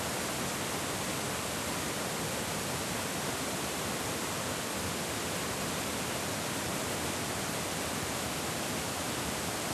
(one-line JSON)
{"title": "Natural Dam - Walking around Natural Dam", "date": "2022-04-12 11:48:00", "description": "Walking around the Natural Dam Falls", "latitude": "35.65", "longitude": "-94.40", "altitude": "204", "timezone": "America/Chicago"}